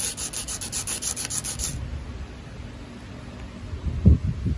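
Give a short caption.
A small part rubbed back and forth by hand on a sheet of sandpaper: a few scraping strokes.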